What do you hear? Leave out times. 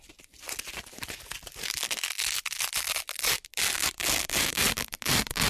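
Wide tan hook-and-loop (Velcro) strips being peeled apart by hand.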